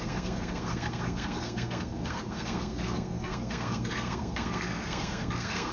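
A spoon stirring a thick creamy mixture in a metal bowl, with short scraping strokes about twice a second over a steady low hum.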